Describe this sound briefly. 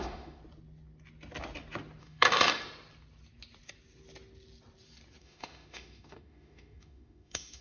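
Old metal tool-belt hardware, a buckle and a hammer-loop clip, handled and set down on a worktop: scattered clicks, metallic clinks and knocks.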